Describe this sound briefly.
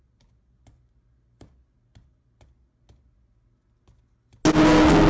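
Light, scattered taps and clicks of a plastic coffee pod and hand against a tabletop while crumbling cake.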